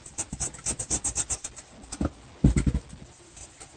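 Felt-tip pen scribbling on paper, colouring in with a run of quick short strokes, several a second, with a low knock about three seconds in.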